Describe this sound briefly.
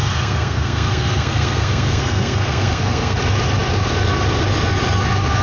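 Norfolk Southern diesel-electric locomotives pushing at the rear of a coal train.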